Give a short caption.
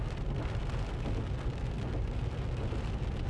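Steady low rumble of a Land Rover Freelander 2 driving at about 25–30 mph, heard from inside the cabin, with tyre noise from the wet road.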